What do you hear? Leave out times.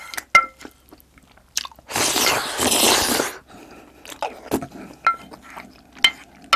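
Wooden spoon and chopsticks tapping and scraping a plate to gather the last of the jjajang sauce.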